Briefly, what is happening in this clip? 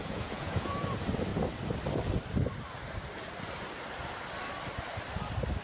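Ocean surf breaking and washing over rocky ledges in uneven surges, with wind buffeting the microphone.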